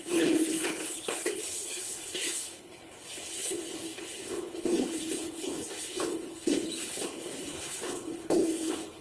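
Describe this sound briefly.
Stainless steel bowls and plates being scrubbed and rinsed by hand, with irregular scraping and clanking knocks of metal on metal and floor, many leaving a short ring.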